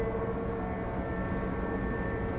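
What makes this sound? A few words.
engine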